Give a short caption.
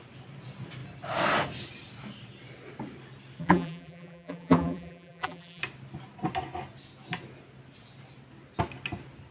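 A spatula stirring and scraping thick semolina-and-sago kheer in an aluminium saucepan, with a few scattered light knocks of the spatula against the pan.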